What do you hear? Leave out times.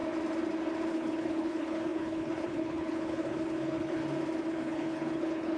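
Steady hum of the ferry MV Salish Eagle's onboard machinery, with one strong constant mid-pitched tone and a fainter higher one, while the vessel approaches its berth.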